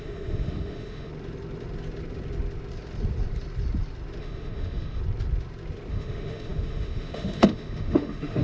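A boat motor running steadily, a low rumble with a faint steady hum. A sharp knock about seven seconds in, followed by a lighter one.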